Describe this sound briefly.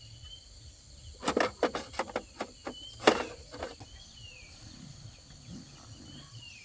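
Steady high buzzing of insects such as crickets, with short falling bird chirps, broken by scattered clusters of sharp clicks and knocks.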